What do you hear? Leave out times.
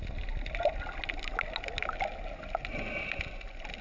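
Sea water at the surface.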